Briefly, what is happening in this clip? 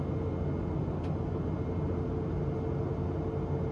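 Cabin noise of a Boeing 717-200 in flight, heard from a seat beside its rear-mounted Rolls-Royce BR715 turbofan: a loud, steady engine drone with a deep rumble and a constant hum.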